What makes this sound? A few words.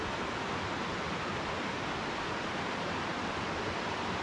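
ambient noise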